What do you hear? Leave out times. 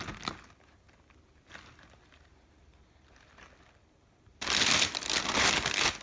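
Plastic packaging film and a plastic mailer bag crinkling and rustling as a parcel is unwrapped.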